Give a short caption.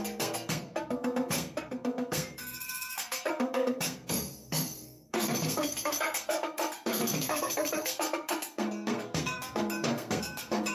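Solo multi-percussion performance played with sticks: fast, dense strokes across toms, small drums and ringing metal percussion.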